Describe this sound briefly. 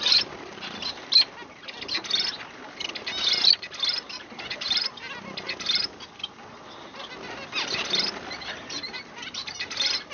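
Small cage finches chirping in short, high notes scattered through.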